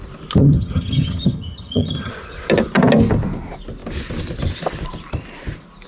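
Water sloshing and dull knocks around a small boat, with two loud knocks: one under half a second in and one about two and a half seconds in.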